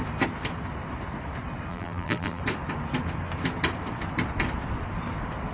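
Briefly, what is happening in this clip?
Chickens in a coop.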